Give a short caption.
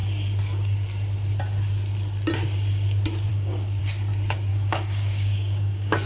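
Plastic rice spatula stirring and scraping cooked rice with fried onions around a hot non-stick frying pan, with irregular taps against the pan over a light sizzle. A steady low hum runs underneath.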